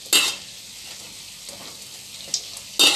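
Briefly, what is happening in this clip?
Berliner doughnuts deep-frying in a pot of oil over low heat: a steady sizzle with scattered sharp clicks and pops.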